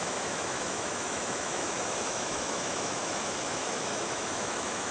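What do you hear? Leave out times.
Handheld gas torch burning with a steady hiss as its flame heats the blades of pruning shears to disinfect them.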